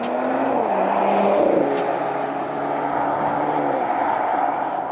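2020 Porsche Macan Turbo's 2.9-litre twin-turbo V6 running as the car drives. The engine note steps down in pitch twice in the first two seconds, then holds steady.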